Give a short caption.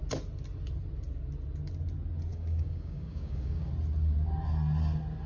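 QiYi MP magnetic 3x3 speedcube being turned fast by hand.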